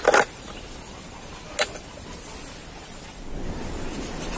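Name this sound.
plug and switch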